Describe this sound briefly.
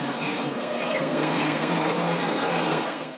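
Machine-shop noise with a rough, noisy texture.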